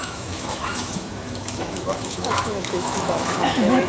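A dog whining in short, high, wavering calls, starting about halfway through and growing more frequent toward the end, with people talking in the background.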